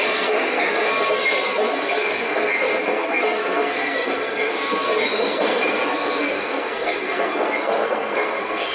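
Lionel O-gauge GP35 model diesel locomotives running with a freight train on three-rail track: a continuous rolling rumble of wheels on the rails with a steady whine, easing slightly toward the end.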